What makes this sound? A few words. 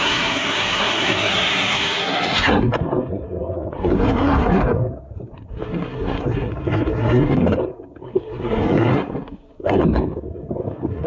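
river water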